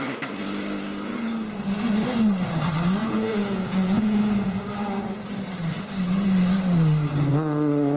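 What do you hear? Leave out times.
Rally car engines revving hard through the gears, their pitch climbing and dropping again and again, as a Citroën DS3 pulls out of a corner and a Škoda Fabia passes.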